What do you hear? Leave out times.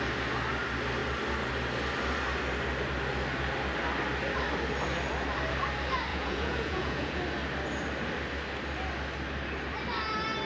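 Diesel railcar engine pulling away, a KiHa 110-series unit on the Hachiko Line.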